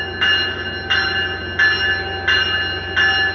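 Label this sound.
train bell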